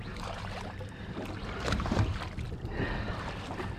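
Wind and water noise on a small boat while a spinning reel is wound in, retrieving a hooked coral trout, with a thump about two seconds in.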